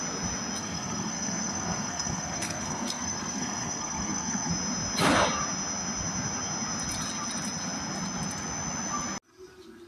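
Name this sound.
machine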